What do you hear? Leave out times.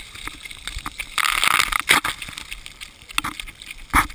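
Splash-pad water cannons spraying, with water rushing and splashing over the camera in loud bursts.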